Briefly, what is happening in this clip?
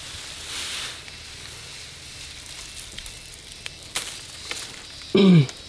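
Crackling, rustling noise of dry vegetation being moved or walked through, with a few light clicks.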